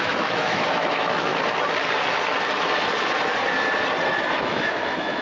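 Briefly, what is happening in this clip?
Helicopter flying past, with loud, steady rotor and engine noise.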